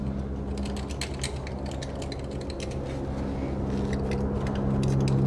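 Steel awl picking and scraping dirt out of the hex socket of a rear differential oil plug: rapid, irregular metallic clicks and scratches. A steady low hum runs underneath and grows louder near the end.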